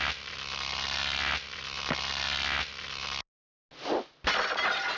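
Loud rushing noise in several abruptly joined segments, cut off sharply about three seconds in, followed by a short swoosh and another burst of noise that trails away.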